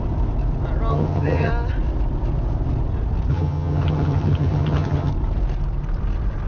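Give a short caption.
Road noise inside a moving car's cabin: engine and tyres on an unpaved dirt road, a steady low rumble.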